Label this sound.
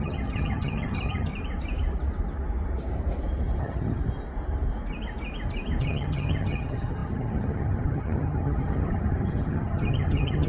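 bird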